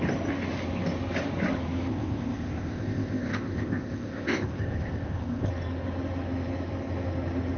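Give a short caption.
Hyundai crawler excavator's diesel engine running steadily under digging work.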